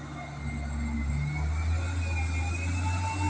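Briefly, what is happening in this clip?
Hyster reach stacker's diesel engine running under load as it lifts a shipping container, with a high wavering whine over the low drone.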